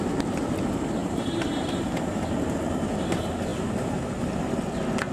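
Steady street traffic noise, with a few light sharp clicks.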